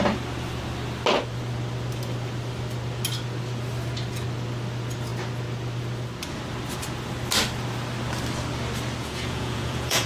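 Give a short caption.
Knocks and clinks of metal kitchen tools against a steel bowl and a plastic cutting board as fish cake paste is handled and cut, over a steady low hum.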